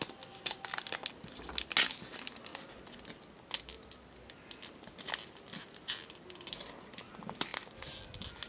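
Foil wrapper of a Pokémon card booster pack crinkling and tearing as fingers pick open its crimped top seal, in irregular crackles with a louder one about one and a half seconds in.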